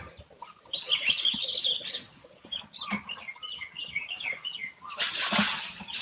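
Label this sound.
bird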